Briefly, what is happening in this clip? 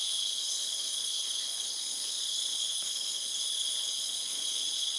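Night-time chorus of rainforest insects such as crickets, several steady high-pitched trills layered over one another.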